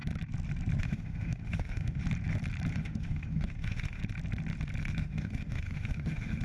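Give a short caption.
Mountain bike descending a rough, rocky stone track: tyres crunching and rattling over loose rock. A constant loud, low rumble of wind and vibration lies under it.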